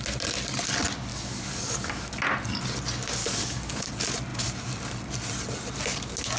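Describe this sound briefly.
Cardboard box being cut and torn open through plastic wrap and packing tape: scratching, ripping and crinkling.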